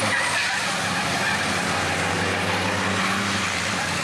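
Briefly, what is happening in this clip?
Racing trucks' turbo-diesel engines running hard as several pass one after another through a chicane, the engine notes rising and falling with throttle and gear changes.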